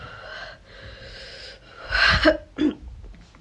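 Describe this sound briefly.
A woman breathing hard after eating a Dragon's Breath superhot chilli. Her mouth is burning and her nose is running.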